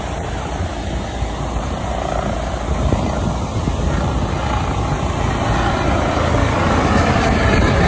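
Coast Guard helicopter passing overhead, its rotor and engine noise growing steadily louder as it comes closer.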